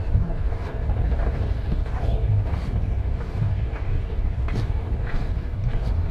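Wind rumbling on the microphone over a faint, steady engine hum from a distant motor, with a few scattered light clicks.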